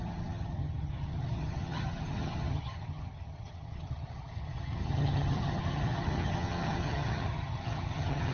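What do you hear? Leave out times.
Diesel dump truck engine revving in several loud bursts with brief drops as the loaded truck pulls across the dirt.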